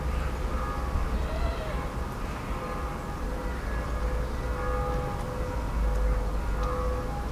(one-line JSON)
{"title": "Maintenon, France - Bells and birds", "date": "2015-12-28 11:00:00", "description": "Bells are ringing and birds are singing. General ambience of this semi-rural place.", "latitude": "48.59", "longitude": "1.59", "altitude": "132", "timezone": "Europe/Paris"}